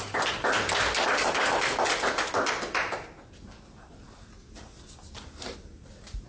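Small audience applauding for about four seconds, then dying away to a few scattered claps and knocks.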